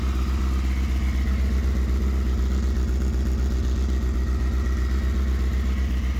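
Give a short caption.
A 2006 Suzuki GSX-R600's inline four-cylinder engine idles steadily through a Hindle Evolution full exhaust while warming up after a cold start.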